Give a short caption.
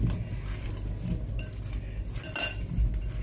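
Raw potato wedges being tossed by hand in oil and seasoning in a ceramic mixing bowl: soft, quiet shuffling of wet potato.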